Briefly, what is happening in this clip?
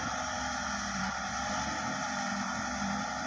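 Wheeled excavator's diesel engine running steadily under load as the arm digs and lifts a bucket of wet clay, with a faint wavering whine over the engine noise.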